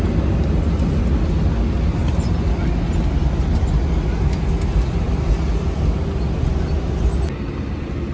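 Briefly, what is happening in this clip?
Steady loud rumble of a jet airliner heard from inside the cabin.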